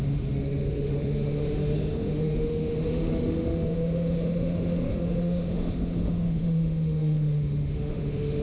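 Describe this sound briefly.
Kawasaki Ninja ZX-6R's inline-four engine through an Akrapovic exhaust, running steadily while riding, its pitch rising and falling gently with the throttle. Heavy wind rush on the microphone.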